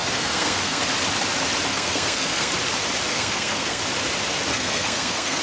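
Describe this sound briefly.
Waterfall and the cascades of its stream rushing steadily over boulders, a constant even roar of water.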